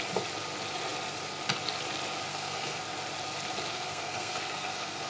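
Dried shallots deep-frying in a pot of oil: a steady bubbling sizzle as the water in the shallots cooks out and steams off. One sharp click a little under two seconds in.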